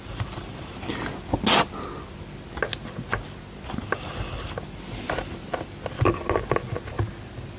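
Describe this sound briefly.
Plastic air filter cover of a Shindaiwa T270 trimmer being handled against the engine housing: scattered light clicks and knocks.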